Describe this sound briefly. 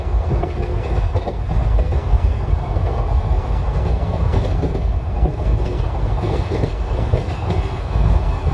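Wheels of an Indian Railways ICF passenger coach running at speed, heard from inside the coach: a steady heavy rumble with sharp clicks as the wheels cross rail joints.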